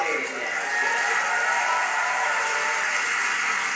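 Indistinct voices from a TV talk show, heard through the television's speaker and picked up by a phone in the room.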